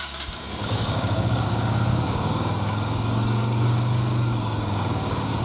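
Yamaha XV125 Virago's small air-cooled V-twin starting up on full choke: a brief spin of the starter, the engine catching about half a second in, then a steady idle.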